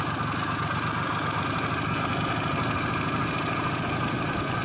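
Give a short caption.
Vehicle engine running steadily throughout, heard from on board the vehicle.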